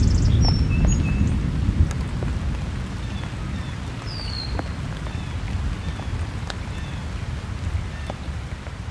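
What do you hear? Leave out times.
Steady rain falling on a slow stream and its reeds, with single drops splashing.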